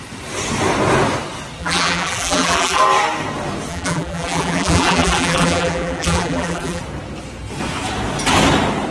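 Building-site work noise: irregular scraping with several sharp knocks.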